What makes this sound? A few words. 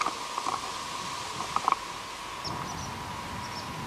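sheep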